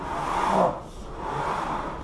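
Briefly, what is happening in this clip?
A man's heavy, rhythmic mouth breathing through a heavy set of machine squats.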